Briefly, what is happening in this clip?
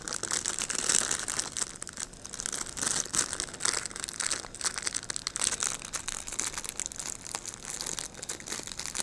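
Thin clear plastic bag crinkling and crackling as hands open and handle it.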